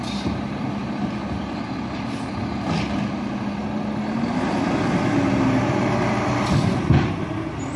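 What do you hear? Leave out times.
Mack LR garbage truck working an automated side-loader.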